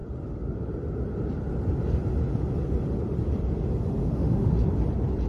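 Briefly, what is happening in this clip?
Storm wind gusting in a blizzard.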